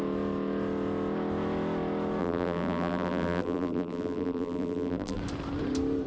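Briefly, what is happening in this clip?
Off-road race vehicle's engine heard from inside the cockpit.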